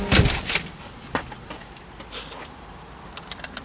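Handling and movement noises of a person climbing out of a vehicle: a knock just after the start, a few light clicks over the next second, then faint scattered clicks and rustles near the end.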